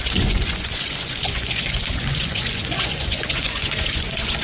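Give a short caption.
Rain falling steadily.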